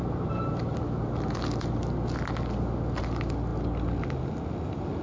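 A low steady rumble that drops away about four seconds in, with a short scatter of sharp crackling clicks about two seconds in.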